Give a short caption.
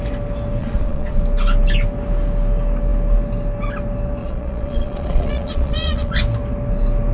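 Aviary birds chirping with short scattered calls and fluttering their wings.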